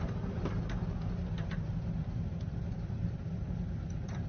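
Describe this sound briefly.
Metallic clicks and clinks of a wrench working the nut on a water heater's gas-tube fitting at the gas control valve.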